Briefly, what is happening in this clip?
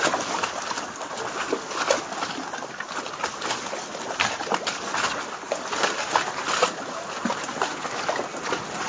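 Small harbour ambience: gentle water lapping and trickling around a wooden jetty's pilings and shoreline rocks, a steady wash with many small splashes and clicks.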